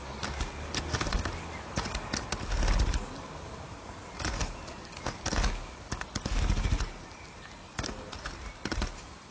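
Great tit pecking at a wire-mesh peanut feeder: irregular sharp taps and clicks, with a few louder low thuds in between.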